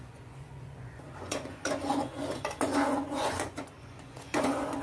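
Metal spoon scraping and knocking against the sides and bottom of a metal pot while thick milk is stirred, in a run of irregular strokes starting about one and a half seconds in.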